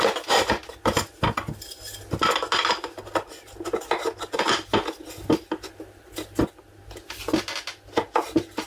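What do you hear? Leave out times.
Bandsaw running.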